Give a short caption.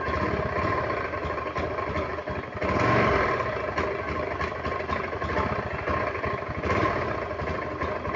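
Honda automatic scooter's single-cylinder fuel-injected engine running rough and stuttering, blipped up in short swells several times. The stutter is the fault being chased: it is bad at low throttle and clears at high throttle, and persists after a burnt ECU socket wire was repaired and the injector cleaned.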